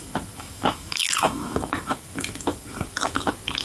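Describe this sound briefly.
Close-miked chewing of a mouthful of edible chalk: a steady run of small dry crunches and mouth clicks, with a few louder crunches.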